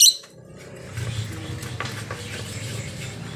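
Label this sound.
lovebird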